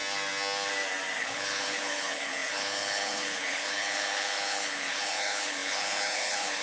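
Electric hair clipper buzzing steadily, its pitch sagging slightly now and then as the blade is worked through hair.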